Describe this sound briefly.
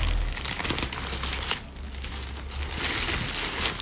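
Plastic packaging bags handled and pulled open around a football boot: a continuous rustle of thin plastic.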